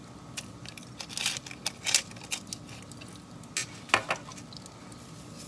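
Sea salt grinder twisted over a plate in a few short grinding bursts about one and a half seconds in, then a sharp clack about four seconds in as a jar is set down on the countertop.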